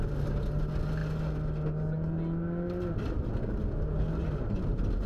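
Cabin interior of a Subaru Impreza rally car driven hard on gravel: the turbocharged flat-four engine pulls with a slowly rising note, eases off about three seconds in, then picks up again briefly. Heavy rumble from tyres and stones on the gravel runs underneath.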